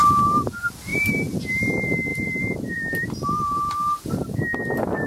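A slow whistled tune: a string of high, pure notes, each held steady, stepping up and down one after another, over a constant low rustling noise.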